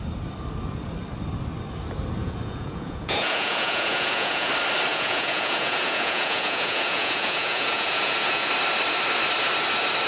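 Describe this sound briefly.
F-35 Lightning II jet engine.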